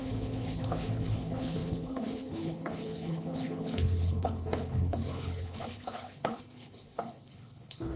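Wooden spatula stirring and clicking against a non-stick kadai while whole fennel seeds, dry red chillies and bay leaves sizzle in hot mustard oil, a tempering being fried. The sizzle and stirring go fainter for a couple of seconds near the end.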